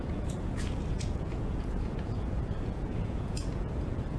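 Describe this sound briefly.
A person biting and chewing bread, with a few short, crisp crunches scattered through, over a steady low background hiss.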